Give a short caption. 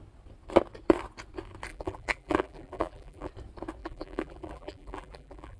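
Close-miked ASMR chewing of a nasi padang meal eaten by hand: irregular crunchy bites, wet mouth clicks and smacks.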